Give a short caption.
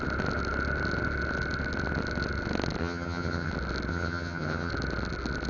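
Yamaha Lagenda 115Z motorcycle's small single-cylinder four-stroke engine running steadily on the move, with a constant high whine that swells a little now and then over road and wind noise.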